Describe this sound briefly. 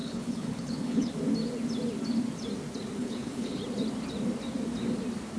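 Small birds chirping repeatedly, quick high notes, over a low rumble from a steam locomotive working out of sight.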